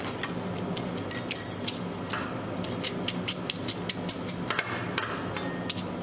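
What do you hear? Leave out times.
Metal spatulas striking a steel ice-cream-roll cold plate.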